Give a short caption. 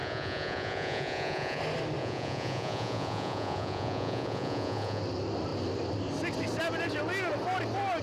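A pack of limited late model dirt-track race cars running at speed around the oval, their engine notes rising and falling as they go around.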